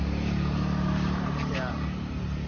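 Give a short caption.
A motor vehicle passing on the road.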